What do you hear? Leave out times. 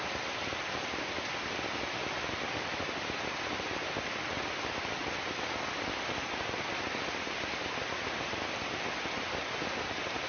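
Heavy rain pouring down steadily, a loud even hiss.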